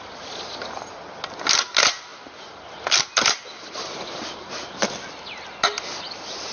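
MP-153 semi-automatic 12-gauge shotgun being unloaded by hand: sharp metallic clacks of the action being worked to clear the shells. There are two quick pairs of clacks about a second apart, then a single clack near the end.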